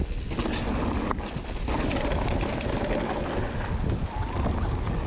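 Wind buffeting the camera microphone of a mountain bike riding a trail, over a steady low rumble of the tyres and bike on rough ground, with a few brief knocks and rattles.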